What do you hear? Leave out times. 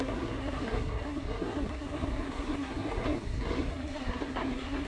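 Mountain bike riding on a trail: rushing wind and rolling rumble with a steady mechanical buzz from the bike's drivetrain or freewheel.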